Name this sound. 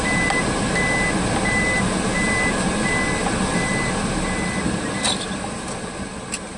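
reversing beeper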